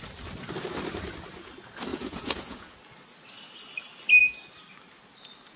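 Birds at a backyard feeding station: wings flapping during the first few seconds, then a loud bird call about four seconds in, with short high chirps scattered throughout.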